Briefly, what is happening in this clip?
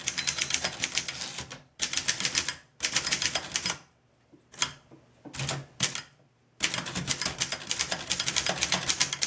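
1927 Corona No. 4 portable typewriter being typed on at speed: a fast, even run of key and typebar clacks, broken by a few short pauses. The machine is freshly serviced and typing cleanly.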